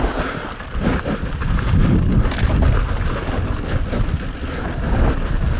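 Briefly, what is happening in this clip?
Enduro dirt bike ridden along a rough trail: the engine runs continuously under varying throttle.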